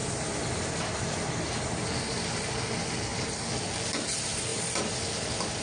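Chicken and vegetables sizzling in a hot wok as they are stir-fried with a metal ladle, with a few sharp clicks of the ladle against the wok a little after three and a half seconds in.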